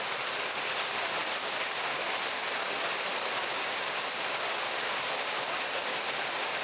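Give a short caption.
Artificial waterfall: a single stream of water falling from a stone spout and splashing into a shallow pool, a steady, even rush of water.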